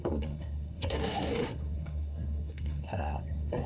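A small engine runs steadily with a low, evenly pulsing hum. Over it come a sharp knock just after the start, a short rustle about a second in, and another knock near the end.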